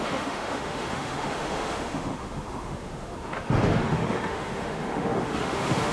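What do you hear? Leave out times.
Thunderstorm.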